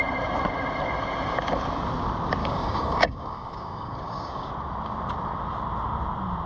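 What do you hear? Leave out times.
Wind rush and road noise from a moving 1000-watt electric bike.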